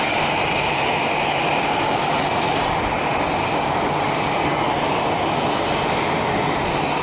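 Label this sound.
jet engine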